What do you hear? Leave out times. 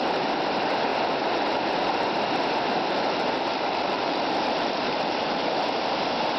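Brook in flood, muddy water rushing out of a concrete culvert and over a footpath: a loud, steady rush of fast-moving floodwater.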